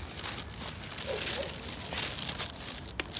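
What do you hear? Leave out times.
Leaves and twigs of a Siamese cassia (khi lek) shrub rustling, crackling and snapping as shoots are picked by hand.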